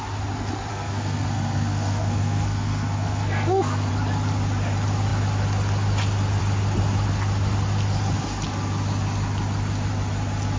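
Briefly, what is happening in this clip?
A vehicle engine idling with a steady low hum.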